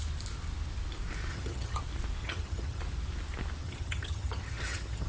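A person chewing a bite of soft kusa mochi (grass mochi), with faint small mouth clicks. A few sharper crackles come near the end.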